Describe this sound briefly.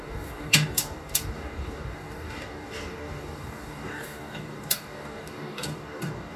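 Torque wrench and open-end wrench being worked on a truck-frame bracket bolt: sharp metallic clicks and clinks at irregular spacing.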